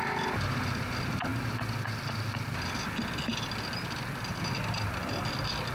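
A vehicle engine running steadily, with a few faint clicks about a second and a half to two and a half seconds in.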